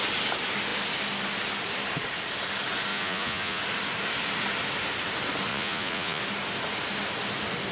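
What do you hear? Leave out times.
Spherical fountain spraying in a heavy downpour: a steady hiss of falling water and rain.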